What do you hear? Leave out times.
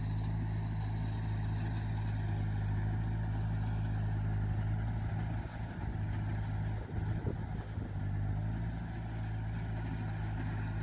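Tractor's diesel engine running steadily under load, powering a Lely Welger round baler that is pressing straw.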